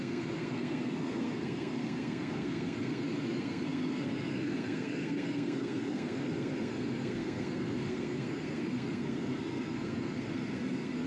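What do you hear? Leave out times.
Freight train of rail tank wagons rolling past, a steady noise of steel wheels running on the rails.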